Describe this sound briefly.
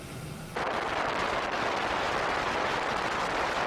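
Wind buffeting the microphone over the churning wake of an Arleigh Burke-class destroyer turning hard at speed, a gusty low rumble.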